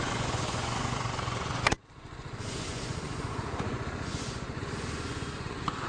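Motorcycle engine running while being ridden. About two seconds in there is a sharp click and a sudden drop, and then the engine sound builds back up.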